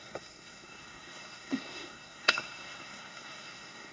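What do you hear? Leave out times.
Insects chirping in steady, high, pulsing trills, with scattered clicks and snaps of branches and bark as someone climbs a tree, and one sharp snap late on.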